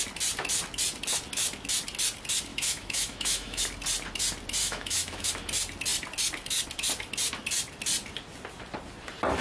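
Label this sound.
spray bottle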